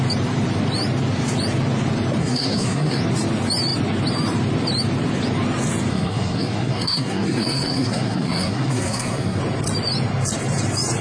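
Nestling pigeon giving short, high squeaky peeps, many in quick succession: the begging calls of a hungry chick, over a steady low hum.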